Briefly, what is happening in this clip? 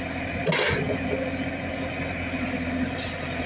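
JCB 3CX backhoe loader's diesel engine running steadily while the backhoe arm is worked. Three sharp knocks stand out.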